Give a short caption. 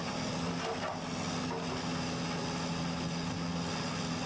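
Diesel engine of a 2003 Bobcat 331 mini excavator running steadily under hydraulic load as the boom and bucket are worked, with sharp metal clanks from the bucket and linkage now and then.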